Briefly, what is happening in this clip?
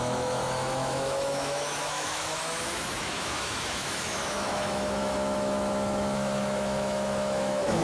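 Heavily modified Nissan GT-R (R35) twin-turbo V6 at full throttle on a chassis dynamometer.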